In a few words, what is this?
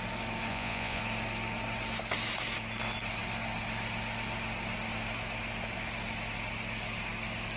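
tractor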